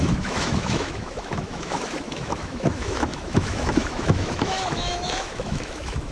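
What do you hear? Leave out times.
Water splashing and lapping around a kayak on a moving river, with irregular small splashes.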